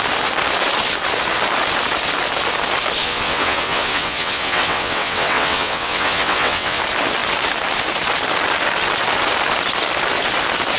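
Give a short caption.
Surf on a sandy beach: a steady hiss of small waves breaking and washing up the sand.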